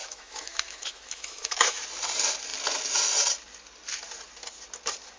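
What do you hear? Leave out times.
Plastic bottle being handled while string is pulled through holes in it: irregular rustling and small clicks.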